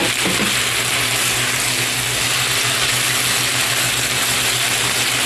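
Chicken and mixed-vegetable filling frying in a nonstick pan with a steady sizzle while a silicone spatula stirs it, with a couple of light knocks about half a second in.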